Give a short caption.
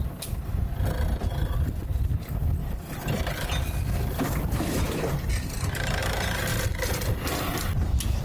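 Fishing boat's engine running with wind buffeting the microphone at sea: a loud, steady low rumble.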